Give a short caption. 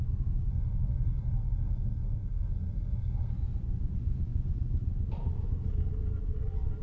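Horror-film soundtrack: a loud, steady, low rumbling drone.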